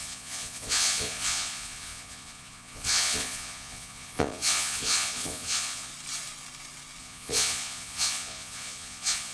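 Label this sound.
spatula stirring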